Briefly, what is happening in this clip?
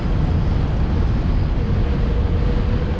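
A car being driven, heard from an onboard camera: a steady low rumble of road and wind noise.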